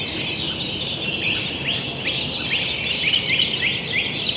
Soundscapes > Nature
Ambient soundscape of a Polish forest. Recorded in Poland, this track features various birdsong and natural background sounds typical for a forest environment. No human noise or mechanical sounds. Effects recorded from the field.